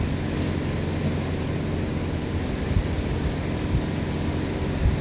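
Steady background noise of a car repair workshop: an even hiss with a low hum underneath, and a faint click about two and a half seconds in.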